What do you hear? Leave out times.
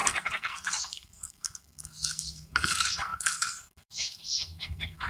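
A Great Dane nosing through dry pine needles and grass: faint, irregular rustling and crunching in a few short bursts.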